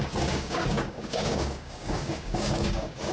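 Irregular knocks, scrapes and rustles of a cardboard box being handled and worked on.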